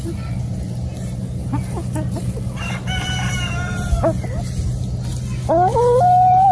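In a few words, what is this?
chicken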